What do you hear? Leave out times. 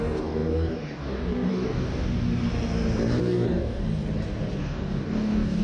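Motor vehicle engine running close by.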